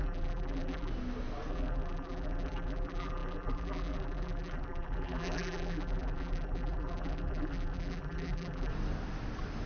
Centre Pompidou, Paris - Centre Pompidou, Paris. Escalator
Descending 6 floors of the outside escalator of the Centre Pompidou, Paris.